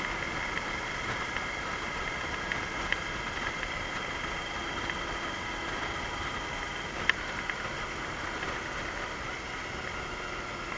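Yamaha Drag Star Classic's V-twin engine running as the motorcycle rides along, mixed with steady wind and road noise on a handlebar-mounted action camera. A single sharp click about six and a half seconds in.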